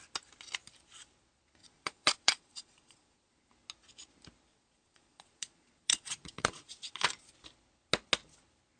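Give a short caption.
A small metal tool scraping and clicking against battery cells and a plastic battery holder as a calculator's battery pack is pried apart.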